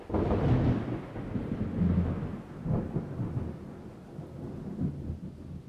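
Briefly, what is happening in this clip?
Thunder.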